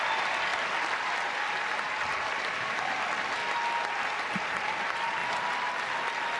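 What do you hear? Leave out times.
Large crowd applauding steadily.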